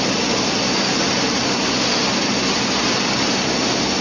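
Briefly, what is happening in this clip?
Steady drone of running workshop machinery, unchanging throughout, with a few faint clicks of wire ends being twisted together by hand.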